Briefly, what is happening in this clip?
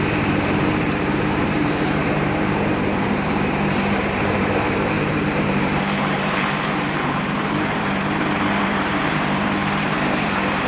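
Bell UH-1Y Venom utility helicopter running, a steady drone of turbine and rotor with a low hum.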